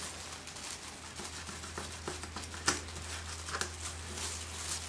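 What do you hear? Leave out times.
Clear plastic disposable gloves crinkling and rustling as a gloved fingertip rubs metallic wax paint onto a hard painted base.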